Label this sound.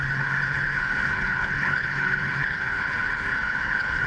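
race car engine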